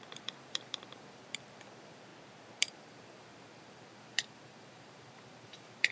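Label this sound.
clicks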